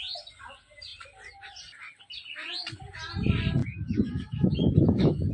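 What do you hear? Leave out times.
Small birds chirping and tweeting in many short, quick calls.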